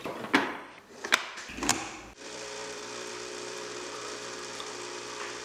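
A few sharp clicks and knocks, then, about two seconds in, a capsule coffee machine's pump starts and hums steadily as it dispenses coffee.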